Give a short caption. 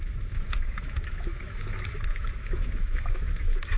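Underwater sound of churning water near snorkelers: a heavy low rumble with a hiss of bubbles and scattered sharp clicks and crackles.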